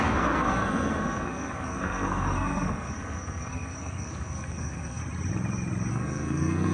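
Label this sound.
motorcycle exhaust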